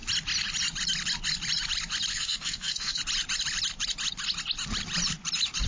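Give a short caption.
Leiothrix nestlings begging.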